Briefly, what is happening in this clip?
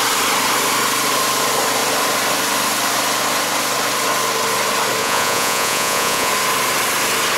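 A pressure washer running steadily: a constant motor hum under the loud hiss of its high-pressure water jet spraying against the rice transplanter's metal frame and planting unit.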